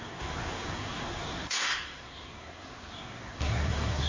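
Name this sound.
air rifle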